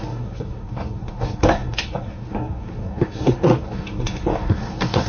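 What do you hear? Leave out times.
Plastic shrink wrap crackling and being peeled off a sealed cardboard box of trading cards, with irregular sharp crinkles and light knocks as the box is turned in gloved hands.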